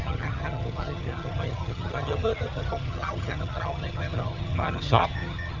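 Road traffic at a busy roundabout: the steady low rumble of cars and motorbikes passing, with people talking over it.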